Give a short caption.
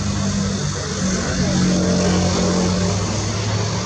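Mirage 2000-5 fighter's single SNECMA M53-P2 turbofan running at low power as the jet taxis past.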